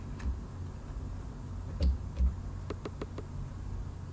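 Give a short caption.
Tarot cards being handled and set down on a table: a few soft knocks and a quick run of small clicks, over a steady low hum.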